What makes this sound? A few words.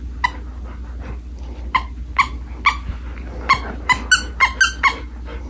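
squeaky toy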